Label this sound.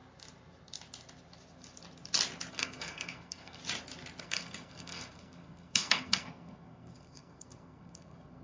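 packaging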